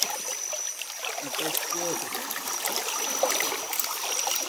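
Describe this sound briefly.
River water trickling and splashing around a wading fisherman.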